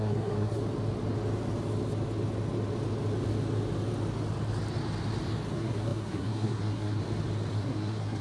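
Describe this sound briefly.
Steady road and engine noise inside the cabin of a car cruising on a highway, a low hum under tyre and wind rush.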